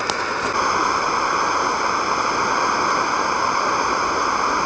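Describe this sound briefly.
Fire Maple Fixed Star X3 canister gas stove burning at full flame under its pot of water.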